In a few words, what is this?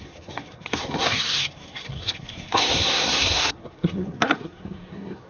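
sanding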